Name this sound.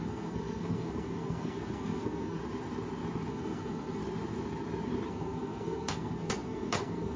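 hammer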